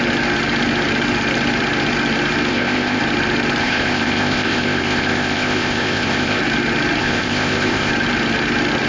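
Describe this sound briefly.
Home movie projector running, a steady mechanical hum from its motor and film drive with no change.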